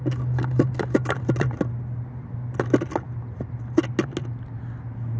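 Hard plastic wand clicking and rattling against a plastic bubble-toy tub as it is worked in and out of the slot, in two flurries of quick clicks, over a steady low hum.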